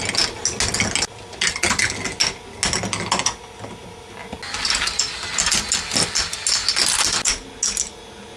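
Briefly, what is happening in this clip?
K'nex ball machine running: plastic balls clicking and rattling along the tracks and lifts in uneven clusters of rapid clicks, over a faint steady hum.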